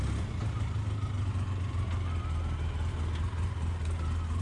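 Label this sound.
UTV engine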